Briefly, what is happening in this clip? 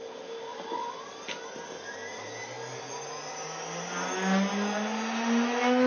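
CNC router spindle motor spinning up to 18,000 RPM without cutting.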